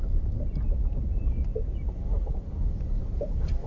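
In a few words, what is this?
goose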